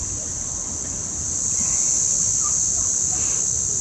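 Steady high-pitched drone of insects, over a low rumble of wind on the microphone that swells a little in the middle.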